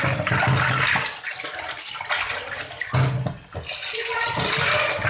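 Tap water running and splashing onto rohu fish pieces in a stainless-steel colander in a steel sink as hands rinse and rub them, with a sharp knock a little after three seconds in.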